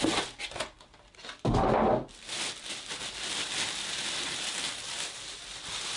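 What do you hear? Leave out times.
Packing being taken off a PC case.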